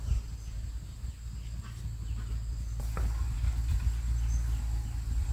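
Outdoor ambience: a faint, steady, high-pitched insect drone over a low rumble, with a few light knocks.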